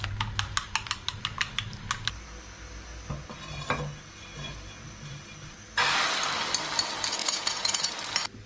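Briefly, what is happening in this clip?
Kitchen cooking sounds. First a spoon beats eggs in a china plate with fast clicking.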